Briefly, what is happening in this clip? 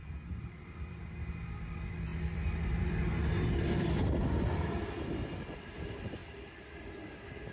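Freight train passing close by, with hopper and tank wagons rolling past.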